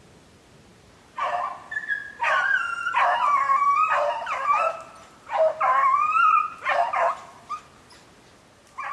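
Beagle baying in a series of drawn-out, bending howls, with one short bay near the end: a hound giving tongue while running a snowshoe hare's track.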